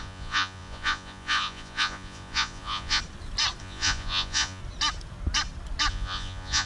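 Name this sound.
goose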